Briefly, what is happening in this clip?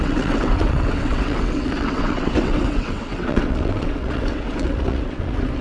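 Yeti SB140 mountain bike rolling fast down a rough dirt trail: tyres running over dirt and rock with a steady rattle and many small clicks from the chain and frame, and a low wind rumble on the camera's microphone.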